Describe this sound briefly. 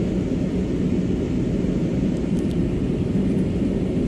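Steady, deep cabin drone of an airliner in flight, the engines and rushing airflow heard from inside the cabin at a window seat.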